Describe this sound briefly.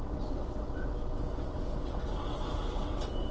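Mercedes-Benz Citaro city bus engine idling steadily at a standstill.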